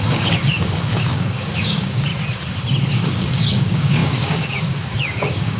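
Small birds chirping repeatedly in short, high, downward-sliding notes over a steady low hum.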